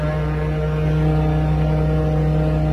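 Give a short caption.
Truck engine running at low revs to drive the PTO water jetter's high-pressure pump, at its starting setting of about 15 litres a minute.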